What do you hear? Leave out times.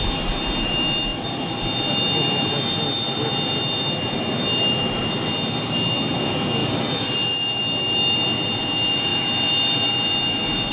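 Parked jet airliner running: a steady high whine of several held tones over an even rushing noise.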